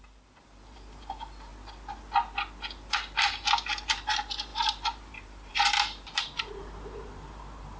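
Small steel pistol parts clicking and tapping against each other and their tray as they are handled, about fifteen light, irregular clicks over some five seconds, with a longer rattle and a last sharp click near the end.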